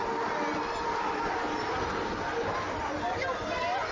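Funfair ride running: a steady mechanical rumble with a constant hum, and voices calling out over it.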